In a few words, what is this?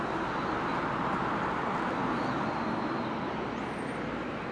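traffic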